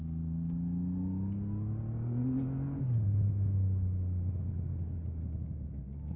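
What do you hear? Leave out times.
Triumph Rocket 3 R's 2.5-litre three-cylinder engine under a rider's throttle, revs climbing, dropping at gear changes and climbing again through a run of bends. It holds a steady pitch through a long middle stretch.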